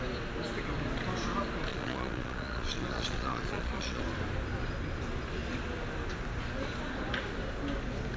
Berlin: Vermessungspunkt Friedelstraße / Maybachufer - Klangvermessung Kreuzkölln ::: 23.07.2013 ::: 01:52